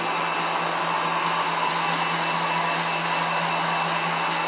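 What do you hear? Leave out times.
Steady whir of an electric motor on honey-extraction equipment, running at an even pitch with a constant hum.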